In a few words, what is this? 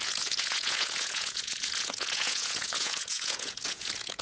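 card pack wrapper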